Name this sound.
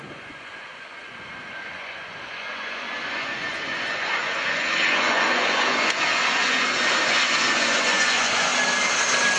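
jet airliner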